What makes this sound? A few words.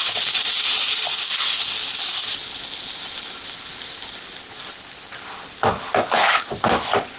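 frying pan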